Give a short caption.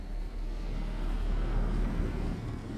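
Motor vehicle engine idling steadily.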